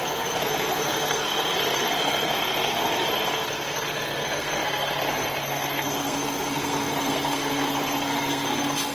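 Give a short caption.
Cummins ISX diesel engine idling steadily, heard up close at the turbocharger and exhaust manifold, with the abnormal noise on the exhaust side that the owner links to a broken turbo or a leaking exhaust manifold or manifold gasket.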